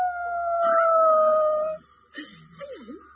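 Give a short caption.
A small terrier howling.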